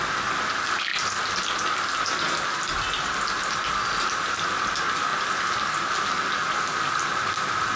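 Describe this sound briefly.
Breadcrumb-coated potato donuts sizzling as they shallow-fry in hot oil in a frying pan.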